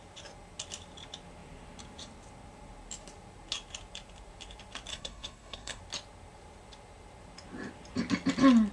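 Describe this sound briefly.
Seashells clicking and clinking as they are picked up, moved among other shells and set onto a canvas.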